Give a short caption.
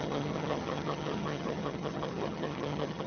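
BR Standard Class 4MT 4-6-0 two-cylinder steam locomotive No. 75029 'The Green Knight' running at the head of its train, heard from a coach behind, its exhaust beats and the coaches' wheels on the rails making a steady fast rhythm with a hiss over it.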